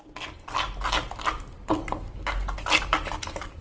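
Metal spoon stirring and scraping a thick, wet masala paste in a terracotta bowl, in a run of uneven strokes, working turmeric and coconut oil into the ground paste.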